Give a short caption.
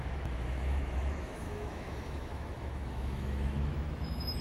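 Street traffic.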